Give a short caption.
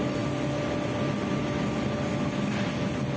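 Steady mechanical drone with a constant hum running under it.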